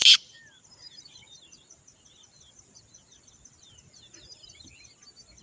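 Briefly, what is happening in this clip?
Black francolins calling.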